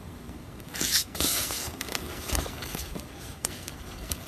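Handling noise: a scraping, rustling burst about a second in, then scattered light clicks and taps.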